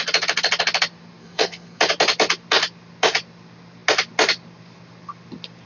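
Computer keyboard keys being tapped while editing text: a quick run of about a dozen keystrokes near the start, then scattered single taps and small clusters.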